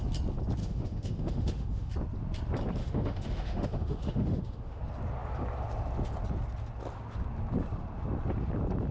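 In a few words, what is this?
wind noise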